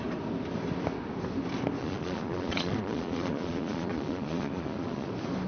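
Hand socket ratchet tightening a bolt and nut, giving light, scattered clicks over a steady background hum.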